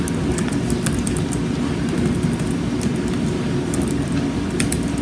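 Soft clicking of computer keyboard keys being typed, in two short runs, one early and one near the end, over a faint steady low hum.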